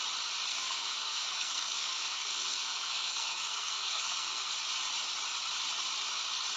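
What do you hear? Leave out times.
Automatic tamper-evident cap assembly machine running, a loud, steady mechanical whir and hiss.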